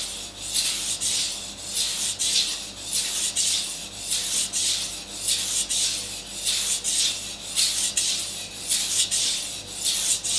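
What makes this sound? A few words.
knife sharpening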